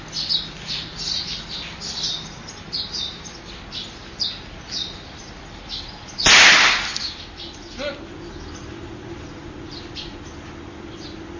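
A single rifle shot about halfway through, sharp and loud with a short echo trailing off. Small birds chirp throughout, and a faint steady hum comes in after the shot.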